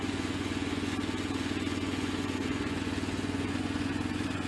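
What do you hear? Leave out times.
Predator 420 single-cylinder engine running steadily in a Roper 18T hydrostatic garden tractor as it drives across grass.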